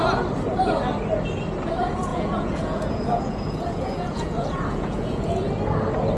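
People talking indistinctly over a steady low background rumble.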